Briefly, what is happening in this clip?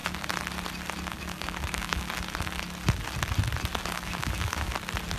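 Rain pattering, a dense crackle of small drops, over a steady low hum.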